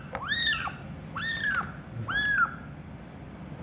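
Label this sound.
cat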